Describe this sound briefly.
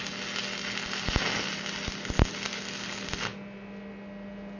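Arc welder tack-welding steel brackets to a steel plate: several short crackling strikes.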